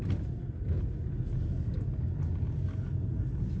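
A car driving along a road, heard from inside its cabin: a steady low rumble of engine and tyre noise.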